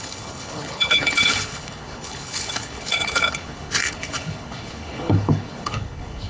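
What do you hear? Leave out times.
Crushed ice clinking against a glass bowl and a cut-glass plate as it is scooped by hand onto torn napa cabbage.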